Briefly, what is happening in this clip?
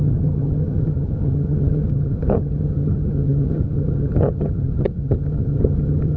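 Steady low rumble of a car driving along a winding road, with wind buffeting the microphone of the vehicle-mounted camera.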